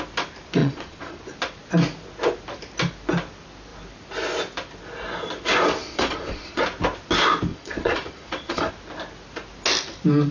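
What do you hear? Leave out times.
Hands clapping and slapping together as a person signs in sign language.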